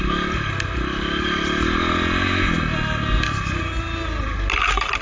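Dirt bike engine running steadily at low speed through brush. About four and a half seconds in, a short, loud burst of noise rises over it and drops away.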